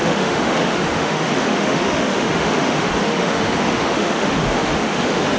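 Fast riffle of a mountain trout creek rushing over rocks: a steady, even rush of water.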